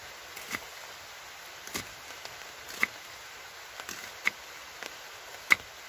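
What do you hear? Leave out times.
Knife chopping an onion on a wooden cutting board.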